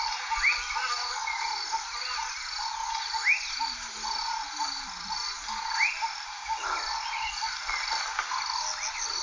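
Bush ambience: a steady pulsing chorus of frogs and insects, with a short upward-sliding call repeating every two to three seconds.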